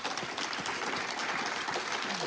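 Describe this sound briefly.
Audience applauding: a steady clatter of many hands clapping.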